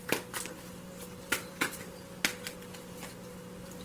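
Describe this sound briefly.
A deck of tarot cards being shuffled by hand, giving a string of irregular sharp card snaps.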